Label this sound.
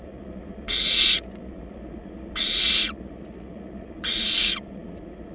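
barn owl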